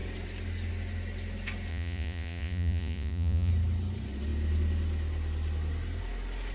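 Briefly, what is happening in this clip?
A 1996 Honda Civic EK hatchback running at low speed as it pulls forward into a garage.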